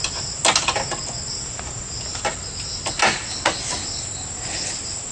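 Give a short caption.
Steady high-pitched drone of forest insects.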